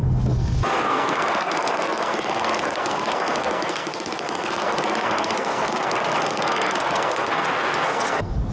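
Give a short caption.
Ice chisel chopping through thin, slushy ice.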